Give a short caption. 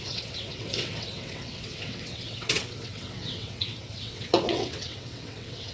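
Kababs deep-frying in hot oil in a karahi: a steady crackling sizzle, with several sharp knocks of a metal ladle against the pan as they are turned.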